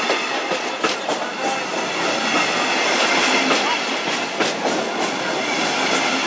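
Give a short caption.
Double-deck regional passenger train passing close by at low speed.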